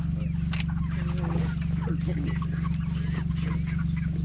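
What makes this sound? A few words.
chicken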